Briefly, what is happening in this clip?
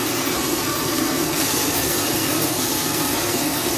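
Steady hissing of a two-burner propane camp stove burning under a frying pan and a pot.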